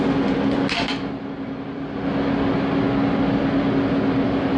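Steady machine hum of a CNC milling machine running, with a held low drone under an even hiss. About a second in there is a brief sharp clatter, followed by a short dip in the noise before the hum comes back.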